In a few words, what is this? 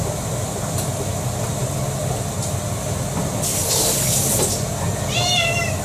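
cat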